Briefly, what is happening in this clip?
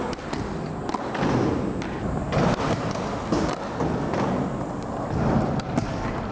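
Skateboard wheels rolling on concrete, with several sharp clacks of the board hitting the ground from tail pops and landings.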